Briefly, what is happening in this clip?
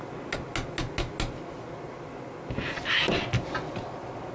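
Light handling noises of an RC car's plastic chassis being turned over by hand.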